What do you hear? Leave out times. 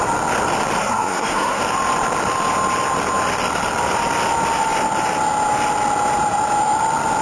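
Motorcycle engine running at road speed under heavy wind noise on the onboard microphone.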